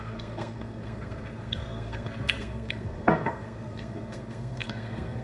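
A few light clinks, a straw knocking against a gold metal cocktail shaker, spaced roughly a second apart over a low steady hum.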